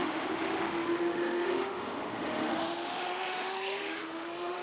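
A field of Super Late Model stock cars with V8 engines running hard through the turn. One car passes close by about three seconds in, its pitch falling as it goes.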